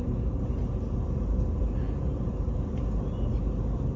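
Steady low rumble of a parked car's cabin, with no distinct event standing out.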